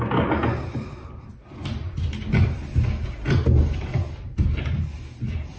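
Hand-threading a brass faucet valve cartridge into its valve body in the wall: light scrapes and a few small knocks of metal handling, spaced about a second apart.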